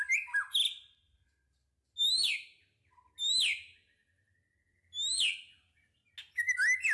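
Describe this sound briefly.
White-rumped shama (murai batu) singing.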